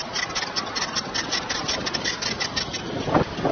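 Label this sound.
bicycle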